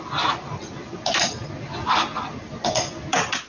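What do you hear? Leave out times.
About half a dozen faint, irregularly spaced clicks and taps of computer keys or a mouse, some in quick pairs, heard over a video call.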